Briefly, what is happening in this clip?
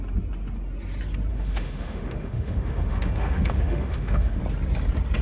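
Inside a 4x4's cabin while driving slowly on a dirt track: a steady low rumble of engine and tyres.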